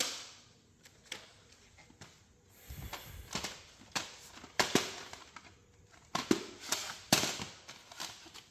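Plastic VHS cassettes and their cases being handled: irregular sharp clicks and clacks, with a duller low thump about two and a half seconds in.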